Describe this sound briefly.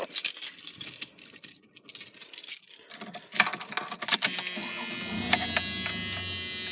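Keys and keychain jangling against the ignition of a 1992 Dodge Dakota pickup as they are handled, with a run of jingling clicks.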